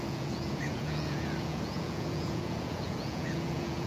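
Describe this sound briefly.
Birds calling over a steady low hum.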